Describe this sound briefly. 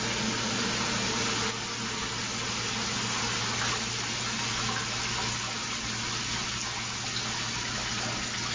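Water poured from a handheld container, falling in a shower of streams as simulated heavy rain and splashing below.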